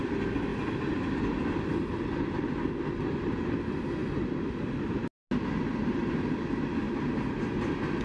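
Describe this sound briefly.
CSX coal train rolling past, its cars rumbling steadily over the rails.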